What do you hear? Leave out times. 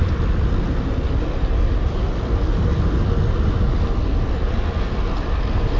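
Wind buffeting the microphone and a gravel bike's tyres rolling on the road.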